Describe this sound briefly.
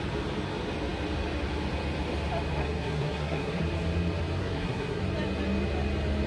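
Passenger ferry's engine running with a deep, steady drone and a thin high whine. A lower engine note slides down and back up a few times as the ferry manoeuvres toward the pier.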